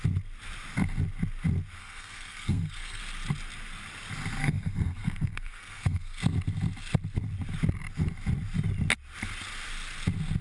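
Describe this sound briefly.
Ski sliding and carving on groomed snow.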